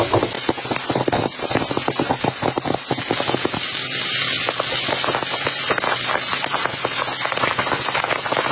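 Popcorn kernels popping in hot oil in a wide wok: a dense run of quick, sharp pops, thinning briefly about halfway through before picking up again.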